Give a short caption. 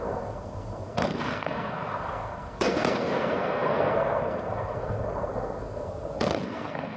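Red Rhino 'Archangel' consumer fireworks cake firing.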